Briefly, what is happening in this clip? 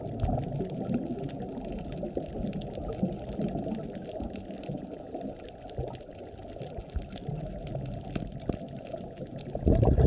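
Muffled underwater sound heard through a camera housing.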